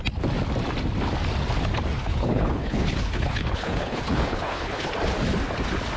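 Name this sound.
wind noise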